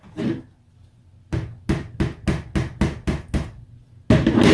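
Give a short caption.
Stamping tools being handled on a craft mat.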